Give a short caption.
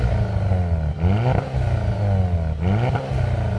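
Volkswagen Golf GTI 2.0-litre turbocharged four-cylinder engines revved hard and repeatedly at a standstill through aftermarket exhausts, one with the resonator deleted. Quick stabs come first.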